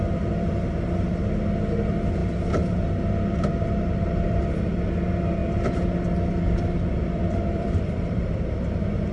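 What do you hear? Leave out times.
Caterpillar 623K elevating scraper running at a loud, steady engine drone, heard up close from on the machine, with occasional clicks and rattles.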